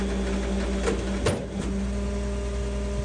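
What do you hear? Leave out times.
Military truck's diesel engine running steadily under load.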